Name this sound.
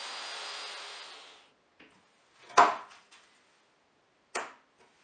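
table saw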